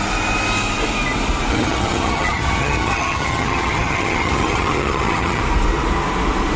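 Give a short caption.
Heavy mining machinery running, heard from inside an equipment cab.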